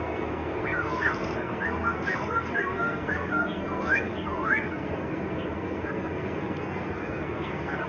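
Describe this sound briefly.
A songbird singing clear whistled phrases of fast rising and falling sweeping notes, in three bursts.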